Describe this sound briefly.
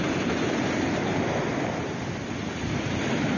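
Black Sea surf breaking and washing up a pebble beach.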